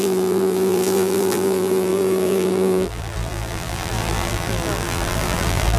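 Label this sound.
engine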